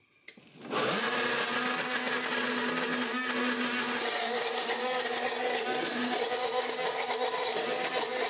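Atomberg MG1 BLDC mixer grinder switched on about half a second in and running steadily at speed, grinding jackfruit in its jar. There are a couple of light clicks just before it starts.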